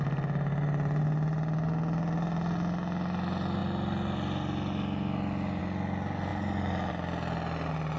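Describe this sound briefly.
Mack semi truck's diesel engine running under full load as it drags the weight sled down the pulling track.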